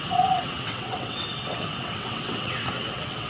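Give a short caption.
Outdoor ambience.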